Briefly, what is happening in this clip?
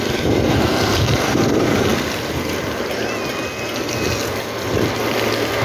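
Wind buffeting the camera microphone while riding a mountain bike on a wet road, in uneven gusts.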